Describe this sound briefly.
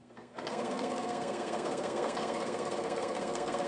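Electric sewing machine running at a steady speed, top-stitching a fabric strip onto a hand towel.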